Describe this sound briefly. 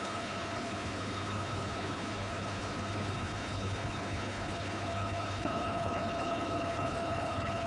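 Twin turbine engines and rotor of a UH-1Y Venom helicopter heard inside its open-door cabin: a loud, steady high turbine whine over a low rotor drone.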